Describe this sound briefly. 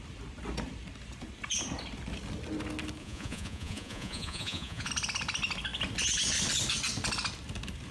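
Budgerigars chirping and squawking as they squabble over broccoli.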